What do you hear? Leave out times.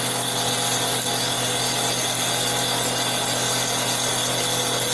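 CNC wood lathe cutting a spinning baseball bat blank with a motor-driven circular saw blade instead of a carbide cutter: a steady whine with the hiss of the blade shaving wood.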